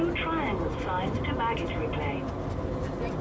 airport transit, london stansted
recorded july 18, 2008.
Essex, UK